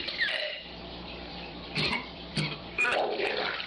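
A man vomiting a large mouthful of milk onto a tabletop: sudden retching heaves near the start, about two seconds in and around three seconds, with liquid gushing and splashing.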